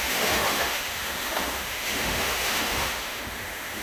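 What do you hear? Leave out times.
Small waves breaking and washing up a sand-and-pebble shore.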